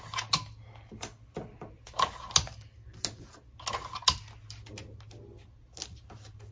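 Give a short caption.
Green heat-resistant tape being pulled off, torn into short strips and pressed down over sublimation paper on a puzzle blank: a string of irregular sharp clicks and crackles with light paper handling.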